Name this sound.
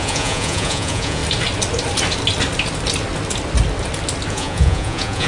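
frying oil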